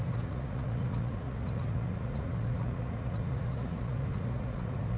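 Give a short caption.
Steady low electrical hum with a constant background hiss on the recording line.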